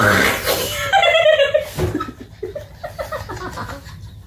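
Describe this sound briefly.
Two women laughing in several separate bursts, the first one breathy and the loudest.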